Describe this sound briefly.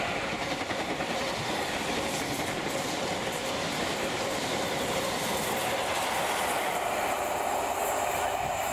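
First Great Western High Speed Train with Class 43 diesel power cars passing close at speed.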